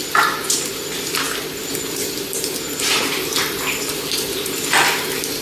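Water dripping in a stalactite cave: a handful of separate drips and small splashes at irregular intervals, over a steady low drone.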